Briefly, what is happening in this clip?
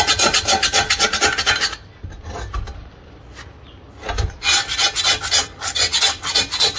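Knife blade scraping the dark crust off old cast-iron cookware, in runs of quick rasping strokes broken by short pauses. A few dull knocks come in between the runs.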